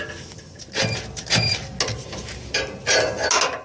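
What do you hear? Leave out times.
Socket ratchet wrench clicking in several short bursts of ratcheting strokes as it works a lower exhaust manifold bolt loose.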